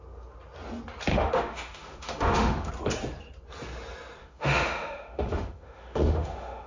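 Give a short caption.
Dull thuds of hands and feet landing on the floor during burpee push-ups and lunges, about five of them at uneven spacing.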